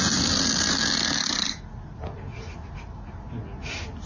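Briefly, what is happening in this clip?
A sleeping cat snoring.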